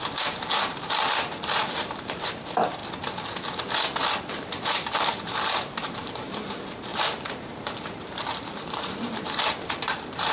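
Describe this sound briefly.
Plastic layers of a V-Cube 7 (7x7x7 puzzle cube) being turned by hand: fast runs of clicks and clacks as the layers twist, broken by short pauses.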